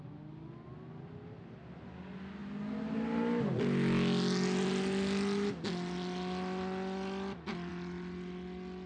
Jacksons Ln, Scarborough, UK - barry sheene classic 2009 ... practice ...
barry sheene classic 2009 ... practice ... one point stereo mic to minidisk ...